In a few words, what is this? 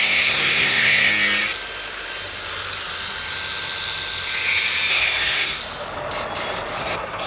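metal rubbing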